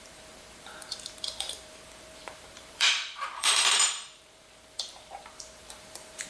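A metal spoon clinking in a bowl of beans: a few light clicks, then a sharp loud clatter about two and a half seconds in, followed by a second, shorter rattle of spoon against bowl.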